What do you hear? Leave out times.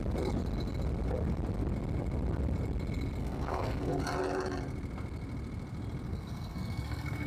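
Moto Guzzi Eldorado's transverse V-twin, bored out to nearly 1000cc, running under way with heavy rushing wind noise.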